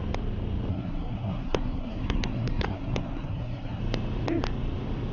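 2009 Harley-Davidson Sportster 1200 Low's air-cooled V-twin running steadily while cruising at around 40 to 45 mph, with a scattering of sharp clicks over the engine sound.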